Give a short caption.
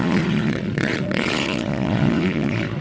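Several racing quad (ATV) engines revving hard as the quads climb a motocross jump, their pitch rising and falling with the throttle.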